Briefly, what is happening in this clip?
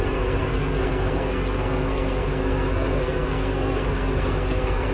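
John Deere 6120M tractor's diesel engine running steadily under load, heard from inside the cab as it drives across the corn stubble: a constant hum with a low rumble.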